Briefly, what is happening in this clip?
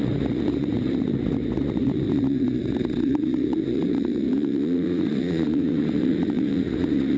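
KTM off-road motorcycle engine running hard, its note rising and falling again and again as the throttle is opened and rolled off through the gears.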